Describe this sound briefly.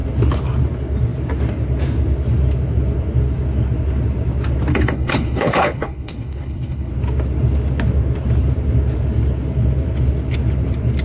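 Scattered clicks and metal clinks of hand tools and parts as a camshaft position sensor is fitted into a car engine.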